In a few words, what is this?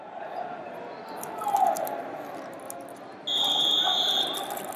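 whistle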